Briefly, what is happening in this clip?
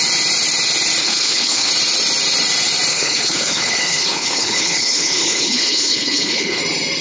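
Walk-behind road saw running: its petrol engine drives a belt-driven, water-cooled blade through the road surface.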